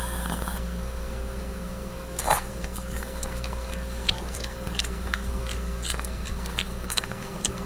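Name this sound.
dog chewing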